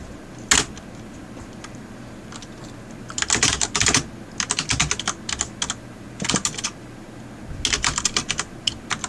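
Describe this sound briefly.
Typing on a computer keyboard: bursts of rapid key clicks separated by pauses, with a few single sharper strokes standing alone. A faint steady hum runs underneath.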